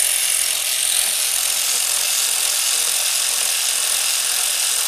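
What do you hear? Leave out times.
A cordless power tool runs steadily, spinning out an intake manifold mounting bolt through a long socket extension.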